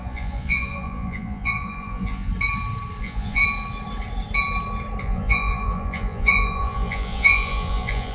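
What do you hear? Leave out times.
EMD GP38-2 diesel locomotive rumbling at low speed as it creeps over a grade crossing.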